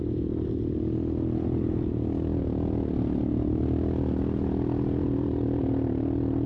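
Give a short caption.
Dirt bike engine running steadily under load on an uphill dirt trail, its pitch rising and falling gently with the throttle.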